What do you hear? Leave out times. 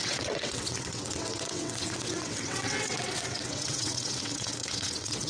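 Chicken breast sizzling in shallow oil in a nonstick frying pan, with a steady crackle of spitting oil.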